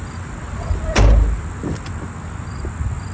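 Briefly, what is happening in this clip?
Cat D5N LGP dozer's diesel engine idling low and steady.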